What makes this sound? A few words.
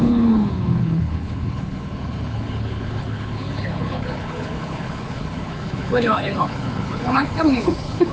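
car engine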